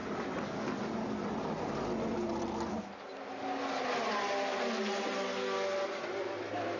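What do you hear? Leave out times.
Race car engines running: first a dense, noisy rush.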